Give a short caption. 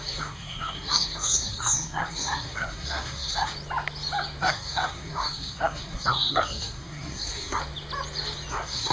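Golden pheasant chicks peeping.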